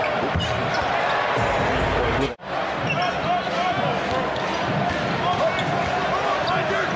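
Arena game sound from a basketball broadcast: crowd murmur with a basketball bouncing on the hardwood and short squeaks from the court. The sound drops out for a moment about two and a half seconds in, at an edit cut.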